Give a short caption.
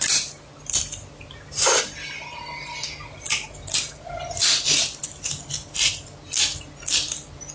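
Close-miked mouth sounds of a person eating.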